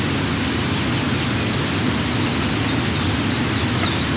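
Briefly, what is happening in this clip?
A small songbird singing.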